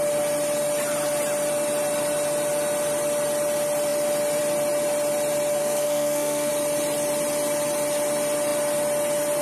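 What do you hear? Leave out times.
Automatic dry ginger grinding plant running steadily.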